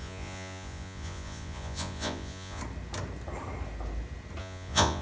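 Light metallic clicks of a roller chain's master link and spring clip being worked into place with pliers, a handful of separate ticks with the loudest about four and a half seconds in.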